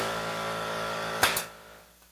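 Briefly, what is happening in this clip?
Grex 18-gauge pneumatic brad nailer firing several sharp shots, in quick pairs, as a plywood shelf is nailed down.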